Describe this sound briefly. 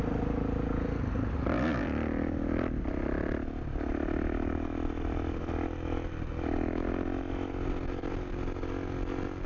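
Supermoto motorcycle engine running under way, heard from the rider's helmet, with wind rushing over the microphone. The engine note shifts in pitch a few times.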